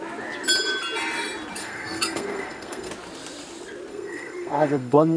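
Pigeons cooing, with a short metallic ring about half a second in that fades within half a second. A person's voice near the end is the loudest sound.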